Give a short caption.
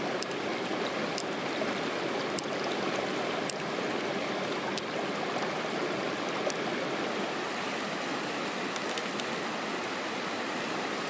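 Shallow stream running steadily over stones, with a few faint light clicks now and then from pearls and mussel shell being handled.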